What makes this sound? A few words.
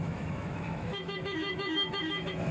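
vehicle horn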